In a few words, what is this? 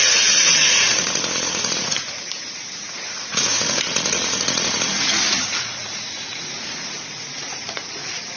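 brush cutter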